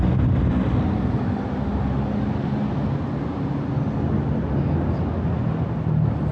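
City street traffic: a steady low rumble of vehicle engines and tyres, a little louder in the first second.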